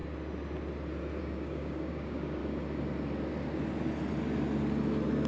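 Farm vehicle engine running steadily, its drone growing gradually louder, then cutting off suddenly just before the end.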